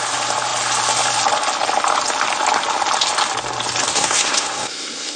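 Beaten eggs hitting a hot pan oiled with olive oil and sizzling loudly. The sizzle drops off about four and a half seconds in, leaving softer sizzling with light ticks of a spatula as the eggs are stirred and scrambled.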